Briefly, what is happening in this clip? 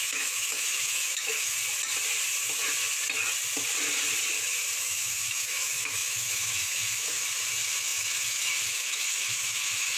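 Chopped tomatoes sizzling in hot oil in an aluminium pressure cooker, a steady frying hiss, with a steel spoon stirring and scraping the pan bottom now and then.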